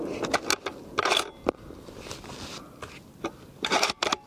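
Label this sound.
rifle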